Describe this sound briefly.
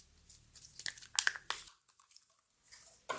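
Sticky slime being pulled and squeezed out of a plastic jar by hand, making irregular sharp clicks, pops and crackles.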